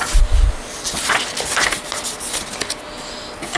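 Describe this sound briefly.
Room sound in a lecture room during a pause: scattered small clicks and knocks.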